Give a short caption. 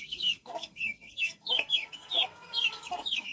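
A flock of young chicks peeping nonstop in a dense chorus of high, rapid, falling chirps.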